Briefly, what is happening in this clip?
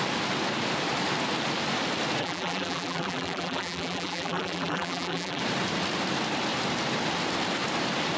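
Steady rain falling on the leaves of a mango tree, an even, unbroken sound that holds at the same level throughout.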